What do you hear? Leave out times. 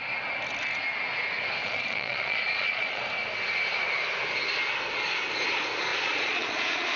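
Four turbofan engines of a Xian Y-20A transport, D-30KP-2s, running steadily as it flies low past with gear and flaps down.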